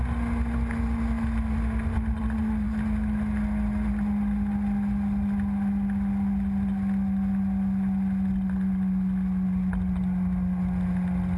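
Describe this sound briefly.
Suzuki sport bike's engine running at motorway speed under a low rush of wind.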